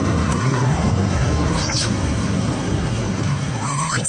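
Baby long-tailed macaques giving two short, high-pitched squeaks: one about two seconds in and a sharper rising one near the end, over a steady background hiss.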